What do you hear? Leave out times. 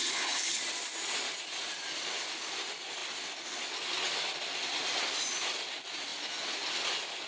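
A JR Freight container train climbing a grade: an EF210 electric locomotive and a long string of container wagons rolling past on a curve, wheels squealing against the rails and clattering over the rail joints.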